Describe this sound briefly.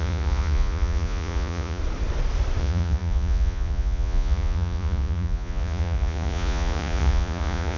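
Strong wind buffeting the microphone over surf washing on the shore.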